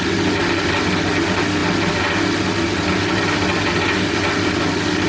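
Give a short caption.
Front-loading washing machine running: a steady motor and drum hum, with a few light knocks.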